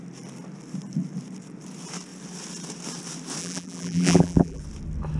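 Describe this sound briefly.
Rustling and crackling of plastic rubbish sacks being handled.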